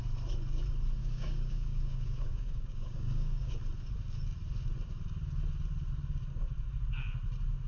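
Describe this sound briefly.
ATV engine running under way, its pitch rising and falling with the throttle, with frequent knocks and rattles from the ride over rough ground.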